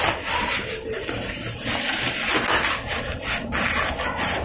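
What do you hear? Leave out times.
A stiff brush and a metal tool scrubbing and scraping caked dirt off a bicycle's bottom bracket shell and cup.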